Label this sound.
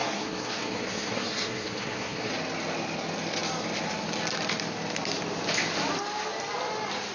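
voices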